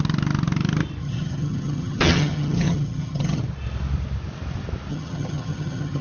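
Royal Enfield Thunderbird's single-cylinder engine with a custom exhaust, revved hard with rapid, even firing beats. About one and a half seconds in comes one loud rasping blast from the exhaust, then a couple of smaller ones. After that the engine drops to a lower rumble as the bike rides off.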